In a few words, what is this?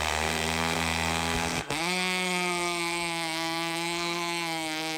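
chainsaw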